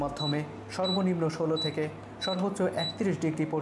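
Galanz split air conditioner's indoor unit giving short, high beeps, about six in four seconds, each one acknowledging a press of the remote's temperature button as the set temperature steps up.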